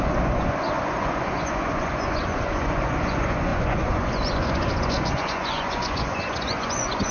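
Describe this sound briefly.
Boeing 757-200 jet engines at takeoff thrust, a steady roar as the airliner rolls down the runway and rotates.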